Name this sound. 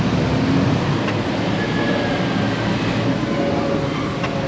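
fire truck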